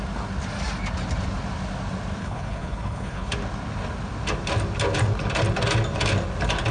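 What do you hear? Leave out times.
Diesel engines of a dump truck and an excavator running steadily.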